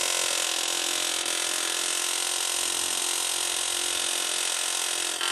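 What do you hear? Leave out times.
Pneumatic air hammer with a punch bit driving a rivet out of a 1964 Ford F100's steel frame: a continuous, rapid buzzing rattle of blows.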